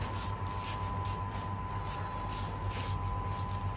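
Pot of Khmer sweet braised fish head simmering down to reduce its sauce: faint irregular crackling and ticking over a steady low hum.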